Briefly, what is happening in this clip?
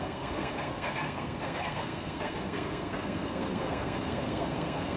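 Trensurb electric commuter train running at speed, heard on board: a steady rumble of wheels on rail, with a few sharp clacks from the wheels.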